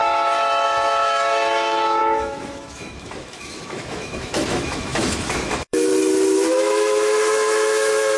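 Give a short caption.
A cut-together run of train sounds.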